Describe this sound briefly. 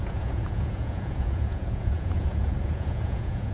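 Steady low rumble of a long freight train of tank cars rolling past, mixed with the rush of heavy rain and wind.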